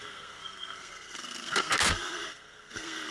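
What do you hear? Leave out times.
1986 Kawasaki KX125's two-stroke single-cylinder engine on the move, revving up and falling back again and again as the rider works the throttle and gears over a rough trail.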